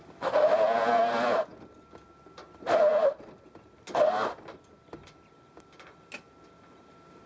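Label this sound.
tire squeal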